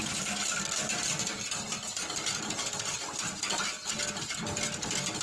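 Utensil stirring and scraping around a stainless steel pot, a quick continuous run of metallic clinks and scrapes. Rice-flour and jelly cendol batter is being cooked over medium heat and stirred without stopping so it doesn't catch and burn on the bottom.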